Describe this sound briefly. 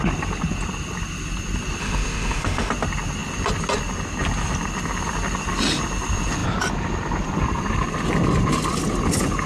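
Portable gas camping stove burner hissing steadily under a cooking pot.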